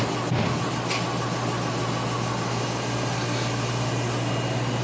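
Two short knocks in the first second, then a steady low mechanical hum.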